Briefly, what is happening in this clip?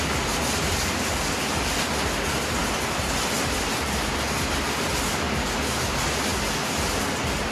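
Steady, even hiss of background noise with no distinct strokes or knocks.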